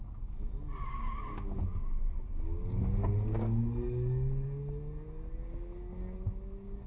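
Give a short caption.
Car engine accelerating.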